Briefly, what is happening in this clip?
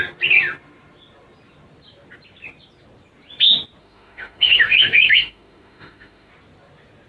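Red-whiskered bulbul singing.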